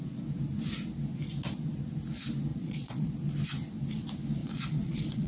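Magic: The Gathering trading cards being flipped and slid in the hands, a soft card snap or slide every second or so.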